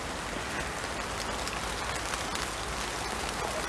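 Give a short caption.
Light rain falling on leaves and grass.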